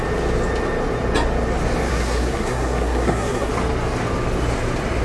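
Steady low hum and rumble inside a Taipei Metro high-capacity steel-wheel train car standing at a platform with its doors shut, with a faint click about a second in.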